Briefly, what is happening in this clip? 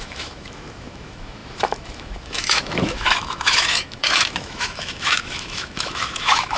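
Shallow creek water splashing and sloshing in short, irregular bursts as someone works in the creek bed, over a steady low trickle.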